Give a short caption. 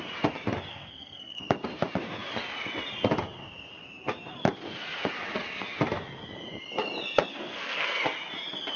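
Fireworks display: a rapid, irregular series of bangs.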